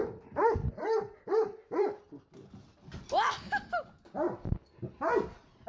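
Dog barking at a toy remote-control car: a run of short barks, each rising and falling in pitch, about two a second, then a pause and two more bursts of barks about three and a half seconds in and near the end.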